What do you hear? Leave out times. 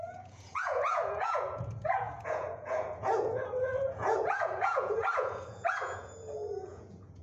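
Shelter dogs barking in quick runs of loud barks that pause and start again, ending with a drawn-out howl.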